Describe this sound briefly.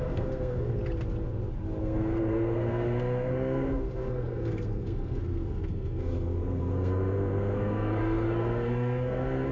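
Car engine heard from inside the cabin, driven hard on a tight track. Its pitch climbs under acceleration and drops sharply several times at gear changes and lifts for corners.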